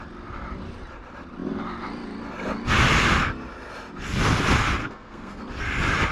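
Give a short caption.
Adventure motorcycle engine running at low, uneven revs over rocky off-road track.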